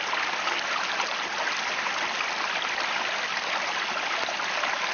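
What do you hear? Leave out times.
Steady rain falling on wet pavement and puddles, a continuous hiss of water.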